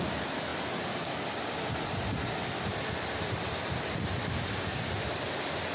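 Rain falling steadily on trees, potted plants and a wet paved yard: an even hiss.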